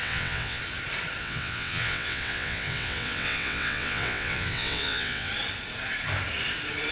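Electric short course RC trucks with 17.5-turn brushless motors running on a dirt track: a steady high hiss of motors, gears and tyres, with a few rising and falling motor whines as they throttle and a knock about six seconds in.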